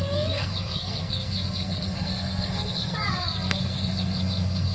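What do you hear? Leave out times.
Domestic chickens calling.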